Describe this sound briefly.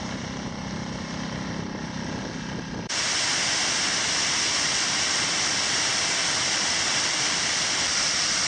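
Small Yamaha outboard motor on an inflatable dinghy running with a steady low hum.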